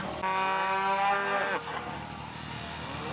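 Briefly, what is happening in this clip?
Cattle mooing: many long calls, one after another and often overlapping. These are cows and calves bawling after the calves have been separated from their mothers.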